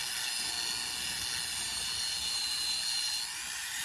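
Angle grinder running against the rubber sidewall of a semi truck tire: a steady whine over a rushing noise as it grinds the sidewall thin to make a weak spot for the tire to burst.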